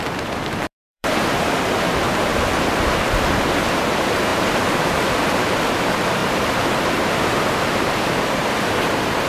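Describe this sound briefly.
Swollen, muddy river in spate rushing over stones: a steady, loud roar of fast water.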